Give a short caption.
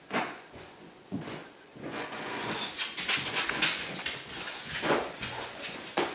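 An adult bulldog and a bulldog puppy playing.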